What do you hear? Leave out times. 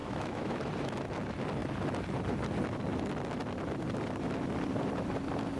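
Sport motorcycle cruising at road speed: heavy wind rush on the microphone over a faint, steady engine note that rises and falls slightly in pitch.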